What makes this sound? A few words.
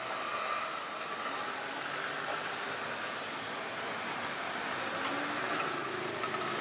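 traffic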